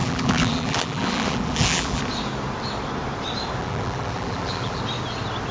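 Two sharp clicks, about half a second apart, then a brief swish as the Lotus Evora S's manual passenger seatback is unlatched and tipped forward by hand. A steady low hum runs underneath and fades after about a second and a half.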